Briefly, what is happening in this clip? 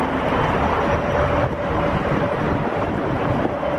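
Outdoor street noise: a continuous rumble of wind buffeting the microphone mixed with vehicle engine noise.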